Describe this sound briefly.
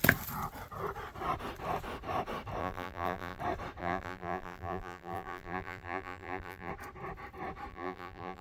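A dog panting in quick, steady breaths.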